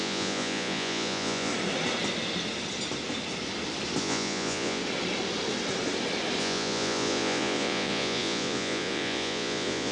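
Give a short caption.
Freight train of container wagons rolling past close by: a steady running noise of steel wheels on the rails, with wheel clatter over the track.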